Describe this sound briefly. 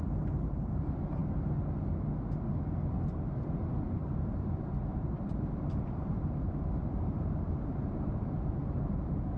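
Steady airliner cabin noise: the even, low rush of the engines and airflow, unchanging throughout.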